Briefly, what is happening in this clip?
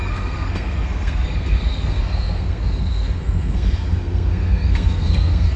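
Freight cars rolling past with a steady low rumble that grows louder.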